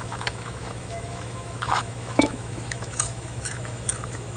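Popcorn being chewed: faint, irregular crunches, a few of them a little louder.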